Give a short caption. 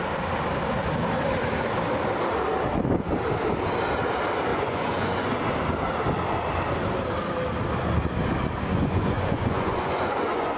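Container freight train wagons passing close by at speed: a steady, loud rush of wheels on rail.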